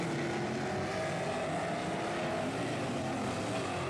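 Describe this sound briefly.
Several non-winged sprint cars' V8 engines racing around a dirt oval. Their pitches rise and fall and overlap as the cars accelerate off the turns and pass by.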